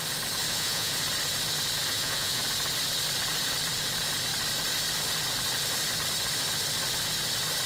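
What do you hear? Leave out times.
Mainair Blade flex-wing microlight trike in cruising flight, its engine and pusher propeller running steadily. Rushing airflow on the wing-mounted microphone is mixed in at an even, loud level.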